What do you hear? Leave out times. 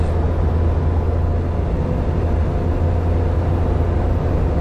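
A vehicle's engine running steadily at cruising speed, a constant low hum with road noise.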